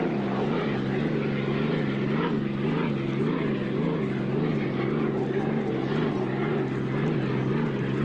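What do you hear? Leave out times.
Unlimited hydroplane racing at speed: a steady engine drone.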